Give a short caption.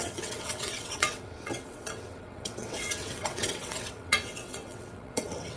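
A spoon scraping and clinking in a heavy tea pot, stirring dry sugar, tea leaves and lemongrass as the pot heats.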